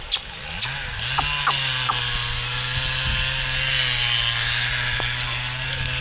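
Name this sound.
motor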